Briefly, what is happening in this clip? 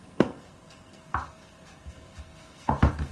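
A chef's knife cutting through soft butter and knocking on a cutting board: about seven sharp, irregular knocks.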